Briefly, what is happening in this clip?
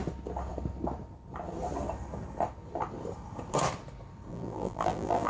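Battery-powered Undercover Mouse cat toy running: its wand sweeps under the nylon fabric cover, making soft, irregular rustling with light clicks.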